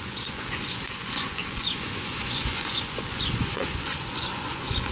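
Chuck eye steaks sizzling on the grate of a charcoal Weber kettle grill, a steady hiss. A faint high chirp repeats two or three times a second, and there are a couple of light clicks.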